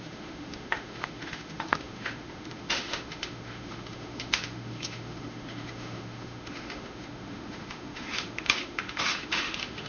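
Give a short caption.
A cat eating bits of food offered on chopsticks.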